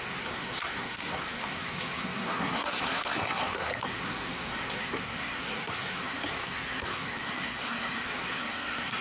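Largemouth bass splashing at the surface beside the boat for about a second and a half, starting about two and a half seconds in, as it is landed by hand. Before and after, a low steady wash of water against the boat with scattered light clicks and knocks.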